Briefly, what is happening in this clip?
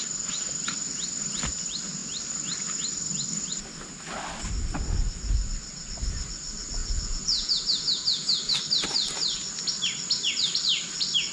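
Insects droning with a steady high-pitched tone.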